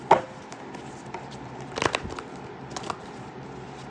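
Tarot cards being shuffled and handled, giving a few short taps and flicks, with a small cluster about two seconds in.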